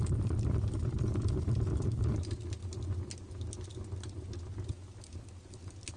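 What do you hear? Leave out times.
Wood fire burning in a stone fireplace: irregular crackles and pops over a steady low rumble.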